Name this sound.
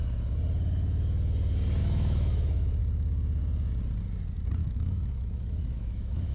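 motorcycle engine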